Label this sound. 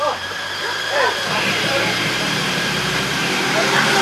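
vehicle engine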